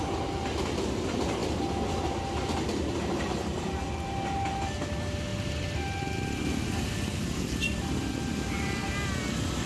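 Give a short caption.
Passenger train carriages running past over a railway level crossing.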